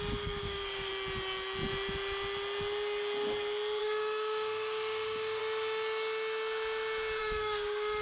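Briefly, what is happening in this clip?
Handheld rotary tool spinning up to a steady high whine while its small bit grinds against a metal boat fitting, with scraping contact noise and the pitch sagging slightly now and then under load.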